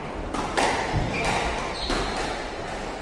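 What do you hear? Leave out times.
Squash rally.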